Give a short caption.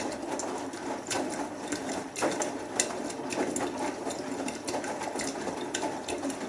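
Beko WMB81445L front-loading washing machine turning its drum during the main wash: steady motor whir with wet laundry churning and clicking inside the drum.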